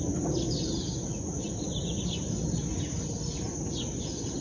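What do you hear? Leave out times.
Sparrows chirping in many short calls throughout, over a steady high-pitched insect drone and a low background rumble.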